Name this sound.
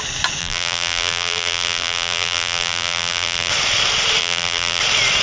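frying food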